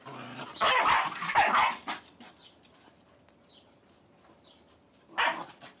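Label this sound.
dog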